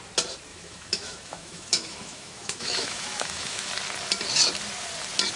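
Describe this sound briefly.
Metal spatula scraping and knocking in a black iron wok as sliced onions are stirred and fry in hot oil.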